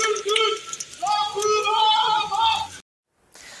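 A man shouting a protest slogan, "Çaykur belongs to the people, it cannot be sold", in a raised voice over a crowd. The sound cuts off abruptly about three seconds in.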